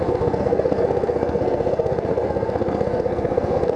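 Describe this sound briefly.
Railroad speeder (rail motor car) travelling along the track, its engine and running gear making a steady, unbroken drone.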